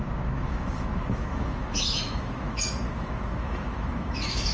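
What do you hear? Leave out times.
Thumbs rubbing and kneading a cotton bedsheet close to the microphone.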